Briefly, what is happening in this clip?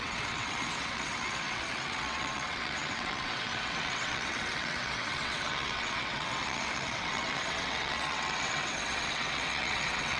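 Model freight trains running round a layout: a steady whir of the locomotives' electric motors and wheels on the rails, with a faint whine that comes and goes.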